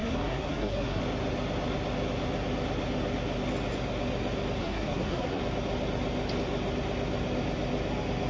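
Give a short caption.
Diesel engine of a truck-mounted crane lorry running steadily at idle, powering the hydraulic crane while it holds a suspended load.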